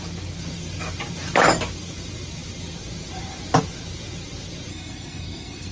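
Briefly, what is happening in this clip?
Sharp metallic clicks of pliers crimping wire on a mesh strainer and being laid on a workbench.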